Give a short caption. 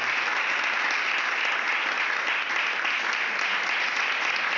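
A seated audience applauding steadily.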